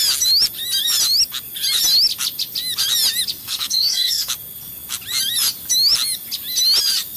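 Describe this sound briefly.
Bird-lure (pikat) recording of many small birds calling at once: a dense, unbroken chorus of rapid high-pitched chirps and twitters, the noisy calling used to draw small birds in.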